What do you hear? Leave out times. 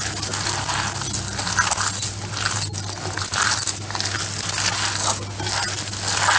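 Hands kneading a raw minced-beef köfte mixture with breadcrumbs, egg and grated onion in a glass bowl.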